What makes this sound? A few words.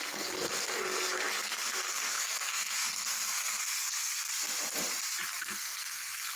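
frying rice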